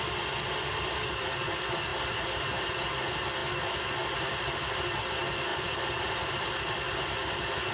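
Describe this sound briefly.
KitchenAid Artisan stand mixer motor running steadily on a raised speed, its wire whisk whipping cream in the stainless steel bowl as the cream begins to thicken. A steady hum with a few constant whining tones.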